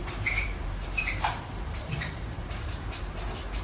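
Marker pen squeaking on a whiteboard in several short strokes as letters are written, over a low steady hum.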